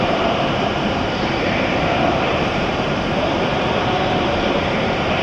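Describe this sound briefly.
Steady hum of a W7 series Shinkansen standing at the platform with its doors open, under the echoing noise of the station hall.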